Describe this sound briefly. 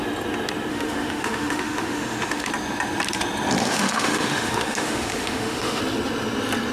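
1985 Black & Decker 8-cup drip coffee maker brewing: a steady hiss with irregular crackles and pops as the water heats and bubbles up through the machine, a few pops louder than the rest.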